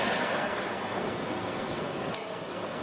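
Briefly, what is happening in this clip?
Large diesel engine running loudly on a test stand.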